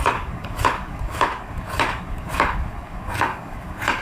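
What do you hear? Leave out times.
Knife chopping vegetables on a cutting board.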